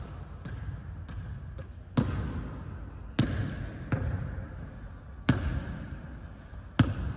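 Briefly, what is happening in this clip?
A basketball bouncing on a hardwood gym court: about nine sharp, irregularly spaced bangs, each trailing a long echo off the hall's hard walls.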